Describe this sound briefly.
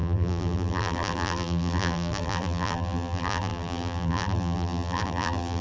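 Airsoft guns firing in an indoor close-quarters arena: scattered sharp cracks, singly and in short strings, over a steady low rumble.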